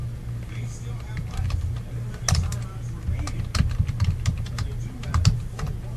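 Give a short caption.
Typing on a computer keyboard: irregular runs of quick key clicks over a steady low hum.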